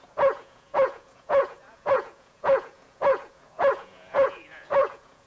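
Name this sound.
dog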